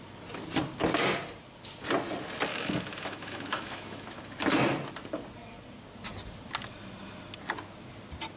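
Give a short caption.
Irregular plastic clicks, knocks and snaps as the DR-1030 drum unit and toner cartridge are handled in a Brother DCP-1510E laser printer and the printer's cover is shut.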